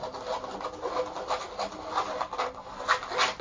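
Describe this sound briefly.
Brown kraft paper dust cover crinkling and rustling as it is trimmed by hand around the edges of a picture frame back, a busy run of irregular short scratches and crackles.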